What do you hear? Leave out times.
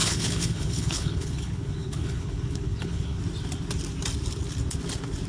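Leaves and twigs of a bush rustling and crackling as its branches are pushed aside and handled, in irregular short bursts over a steady low rumble.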